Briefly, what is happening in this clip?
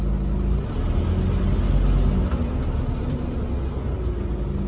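London bus's diesel engine and drivetrain heard from inside the passenger cabin as the bus drives in traffic.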